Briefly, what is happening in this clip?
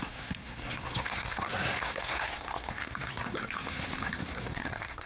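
Hot tea poured from a vacuum flask into its steel cup, a steady trickling stream of liquid filling the cup.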